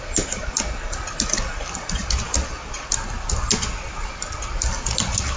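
Typing on a computer keyboard: uneven keystroke clicks, a few a second, with short pauses between bursts.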